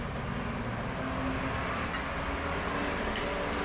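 Steady low background rumble, with a few faint light clicks of a spoon and fork against a plate.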